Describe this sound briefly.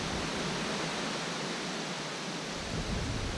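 Steady hiss of wind in the trees.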